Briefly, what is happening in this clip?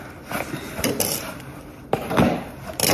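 Cardboard box being opened by hand: packing tape and flaps ripped and scraped.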